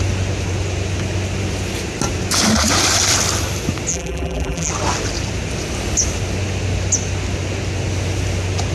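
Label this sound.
splash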